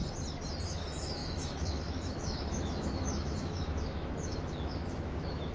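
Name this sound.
birds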